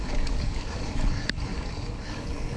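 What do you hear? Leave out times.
Mountain bike riding over a dirt singletrack trail: a steady rumble of tyres on the ground and wind buffeting the camera microphone, with a few sharp knocks.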